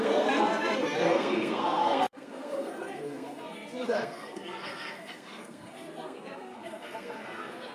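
Crowd chatter, many people talking at once. It is loud and close until it cuts off abruptly about two seconds in, and then quieter, more scattered voices go on.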